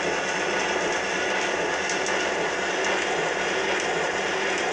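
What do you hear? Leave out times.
Edison Diamond Disc phonograph playing a record: a steady surface hiss with scattered crackles and clicks.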